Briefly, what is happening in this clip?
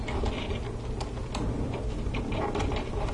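A flexible plastic Lego Technic hose being pushed and pulled through pin-hole connectors on a plastic Technic frame: a steady rustle of plastic rubbing on plastic, with scattered small clicks and taps of the pieces.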